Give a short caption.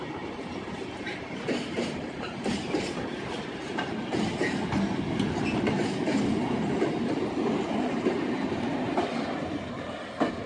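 Container freight wagons rolling past at close range: a steady rumble with the wheels clacking over the rail joints.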